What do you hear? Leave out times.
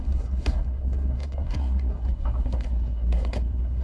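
BMW E36's swapped-in M50 straight-six running as the car is driven, heard from inside the cabin as a steady deep rumble. Frequent short knocks and rattles come from the car jolting over a bumpy gravel track.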